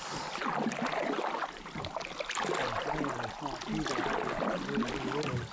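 Canoe paddling: paddle blades dipping and pulling through lake water, with water trickling and lapping along the hull.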